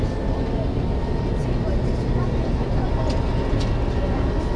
l'viv, trolleybus ride - line 10 from sykhiv to the university (part II)